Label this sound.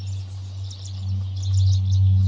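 bird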